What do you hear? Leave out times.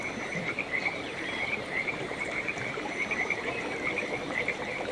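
Frogs croaking.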